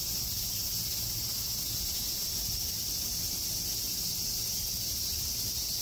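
Steady chorus of crickets and other night insects, an unbroken high trilling, over a low rumble.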